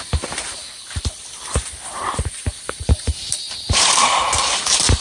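Footsteps and rustling in forest leaf litter: scattered soft thumps, with a louder rustle of leaves and twigs about three and a half seconds in.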